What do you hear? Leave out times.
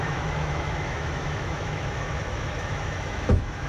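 Boeing 767-300 jet engines running as the landed airliner rolls out down the runway.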